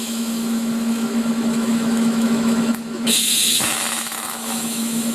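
TIG welder tacking the header pipe of a two-stroke expansion chamber: a steady electric arc hiss that dips and then comes back louder and brighter about three seconds in, over a constant low hum.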